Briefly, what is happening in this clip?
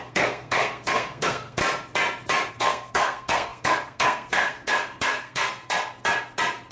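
A fast, even run of hammer blows on a steel frying-pan blank over a groove in a wooden stump, the steel plate ringing with each blow.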